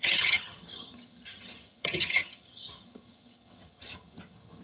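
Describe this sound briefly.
Small scissors cutting at the seal of a small cardboard box.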